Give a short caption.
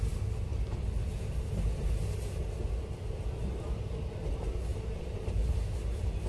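Indian Railways passenger coach running at speed: a steady low rumble of wheels on the track, heard from inside the coach.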